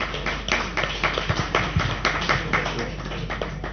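A few people applauding: quick, uneven hand claps that thin out near the end, with one sharp thump just before they stop.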